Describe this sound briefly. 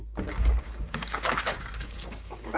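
Two schnauzers barking and scrambling out through an opened back door.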